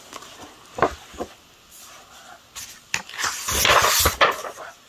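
Paperback puzzle book handled on a wooden desk: two soft taps about a second in, then a click and a burst of page rustling as the pages are flipped through, loudest near the end.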